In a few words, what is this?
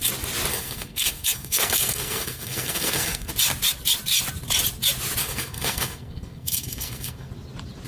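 raking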